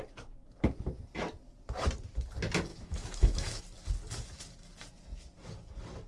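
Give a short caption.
Hands handling and opening a cardboard hobby box: a string of rubs, scrapes and knocks of cardboard on cardboard and on the table.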